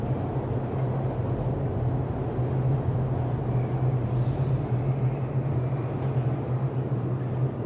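Berlin U-Bahn train running past close by in a tunnel: a loud, steady rush of train noise over a low, steady hum.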